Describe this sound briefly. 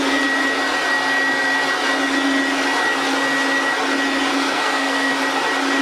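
A 1990s Goblin Laser 2500 Plus upright vacuum cleaner running while it is pushed over carpet: a steady rush of air under a steady high motor whine and a lower hum, growing slightly louder over the stretch.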